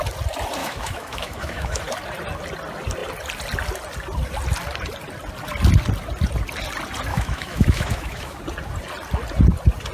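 Small waves lapping against a rocky lake bank, with a few short low thumps, the loudest about six seconds in and near the end.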